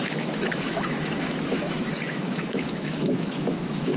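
Light water sloshing and splashing in shallow water as a small pejerrey is reeled in and lifted out on a spinning rod, with a few short sharp ticks and a brief louder splash-like sound about three seconds in.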